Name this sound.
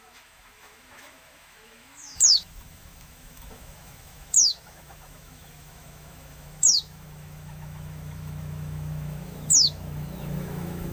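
white-eye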